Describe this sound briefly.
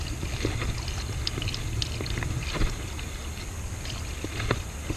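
Shallow seawater sloshing and lapping while wading, over a steady low rumble, with irregular small clicks and knocks.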